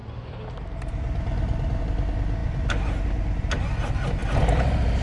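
Harley-Davidson Road Glide's V-twin engine running at low speed, a steady low rumble that grows louder about a second in.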